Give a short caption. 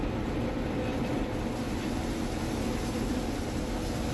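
Gleaner M2 combine running under load while cutting soybeans, heard from inside the cab: a loud, steady, unbroken mechanical rumble with a faint steady hum.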